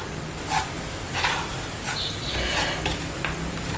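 Table knife spreading chocolate spread over a flour tortilla: several faint, soft scrapes at irregular intervals.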